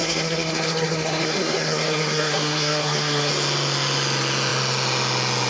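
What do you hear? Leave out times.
Turbocharged diesel engine of an International farm tractor pulling a weight-transfer sled at full throttle, its pitch slowly falling as it lugs down under the growing load.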